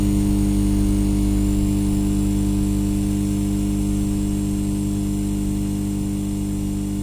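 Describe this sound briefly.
A steady low electrical-sounding hum made of several steady tones, slowly fading.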